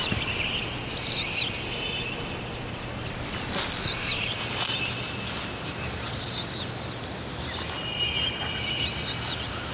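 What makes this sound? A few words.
bird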